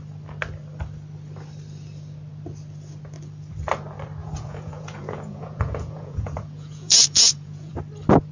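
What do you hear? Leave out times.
Persian kittens playing: soft scattered taps, patters and rustles of paws and toys.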